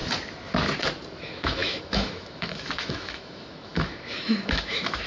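Hands and knees knocking on bare wooden floorboards as a person crawls on all fours, a series of irregular thumps.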